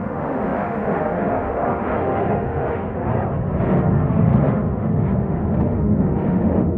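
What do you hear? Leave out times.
Fighter jet flying over.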